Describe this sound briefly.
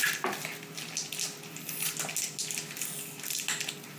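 Plastic wrapping crinkling and rustling in a child's hands as he works it off a toy pack, with small irregular clicks and taps.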